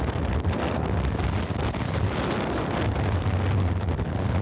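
Strong wind blowing over the microphone: loud, steady wind noise with a heavy low rumble.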